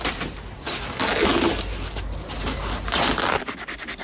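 Old felt and cloth covering being peeled and torn off a convertible hood frame rail: rustling and tearing, with a louder rip about three seconds in. Near the end come quick, even scraping strokes on the old glued wood.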